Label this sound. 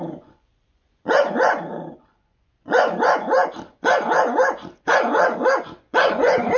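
dog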